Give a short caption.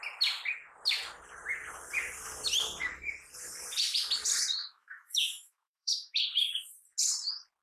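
Male lesser green leafbird (cucak ijo mini) singing in a fast, varied run of short high chirps and whistled notes, in clusters separated by brief pauses.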